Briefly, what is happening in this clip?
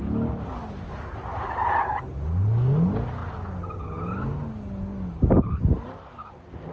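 C8 Corvette's V8 revving up and down as the car slides through cones on wet pavement, with tyres skidding.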